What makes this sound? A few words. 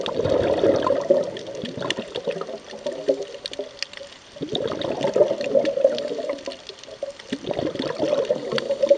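scuba bubbles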